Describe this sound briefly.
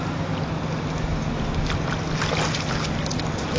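Light splashing of long-tailed macaques moving about in a shallow muddy puddle, with scattered small clicks and splashes. A steady low hum and wind noise on the microphone run underneath.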